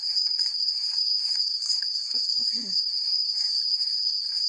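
A loud, steady high-pitched whine that never breaks, with a faint brief low sound about two and a half seconds in and a single click near the end.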